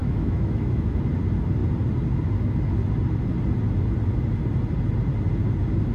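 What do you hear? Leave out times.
Steady low roar inside the cabin of a Boeing 737-800: its CFM56-7B engines and the rush of air, with faint steady high tones above it.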